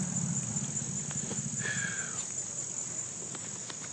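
A steady, high-pitched insect chorus trilling without a break. A faint, short falling call sounds about two seconds in.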